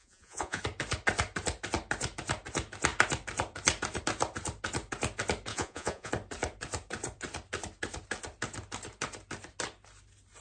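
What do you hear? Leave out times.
A deck of tarot cards being shuffled by hand.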